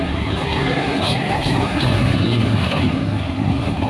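Steady low rumble of street background noise, with a few faint clinks.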